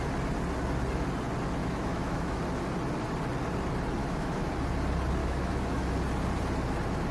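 Steady ambient noise of a ship at sea: an even rush of wind and water over a deep, low rumble that grows a little stronger about four and a half seconds in.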